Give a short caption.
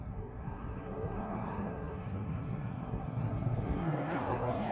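Boeing 737 jet airliner passing close by.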